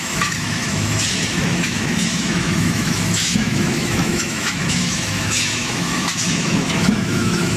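Hot-forging line machinery running: a steady low mechanical hum with occasional short hisses.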